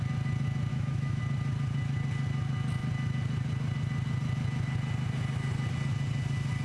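Steady low rumble of idling car engines in a queue at a level crossing, with the crossing's warning bells ringing steadily above it as a high, unbroken tone.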